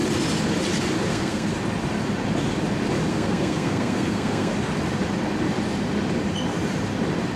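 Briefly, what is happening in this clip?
Freight train of covered hopper cars rolling past on curving track: a steady rumble and clatter of steel wheels on the rails.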